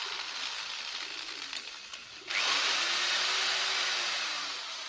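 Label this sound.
electric drill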